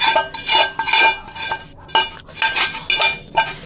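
Metal utensil clinking and knocking against a stainless steel mixing bowl, about ten irregular knocks, each with a short metallic ring, with a pause about halfway through, as the fried onion mixture is scraped into the bowl.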